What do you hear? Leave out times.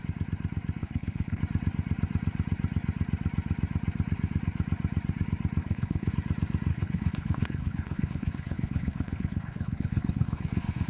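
The 2005 Triumph Bonneville America's parallel-twin engine settles into a steady idle just after starting.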